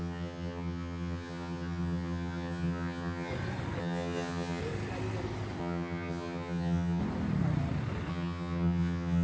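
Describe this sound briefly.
City street traffic.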